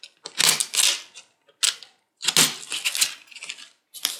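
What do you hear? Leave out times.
Utility knife blade slicing through aluminum honeycomb core.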